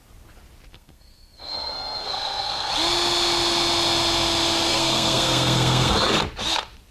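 Power drill boring a hole through the steel door skin of a 1967-68 Mercury Cougar. It starts about one and a half seconds in, gets louder about three seconds in, and runs steadily until it stops after about six seconds. Two short knocks follow.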